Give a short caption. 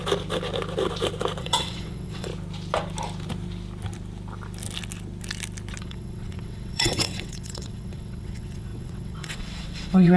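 Food being prepared on a wooden cutting board.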